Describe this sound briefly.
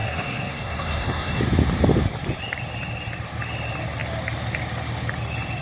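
Race cyclists passing.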